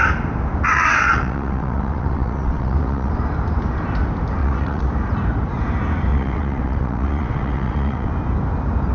Seraing, Belgique - Abandoned factory
Recorder left alone on the top of the furnaces of this abandoned coke plant. Everything is rusted and very old. General ambiance of the plant, with distant calls from the crows.